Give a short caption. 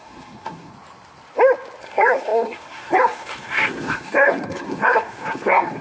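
A dog barking repeatedly in short, arched barks while playing with other dogs.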